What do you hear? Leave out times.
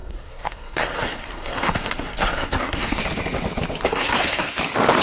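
Mountain bikes ridden fast down a rocky dirt trail: tyres crunching over loose stones and dirt, with sharp clacks and knocks as the wheels hit rocks. The noise swells and falls away several times as riders pass.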